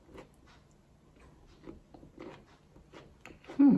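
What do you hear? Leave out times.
Biting into and chewing a lettuce-wrapped bacon taco.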